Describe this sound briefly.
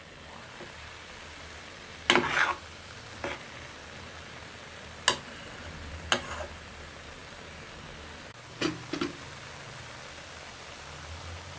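A metal spoon scraping and knocking against an aluminium pan while stirring scrambled egg and tomato, over a steady sizzle of frying.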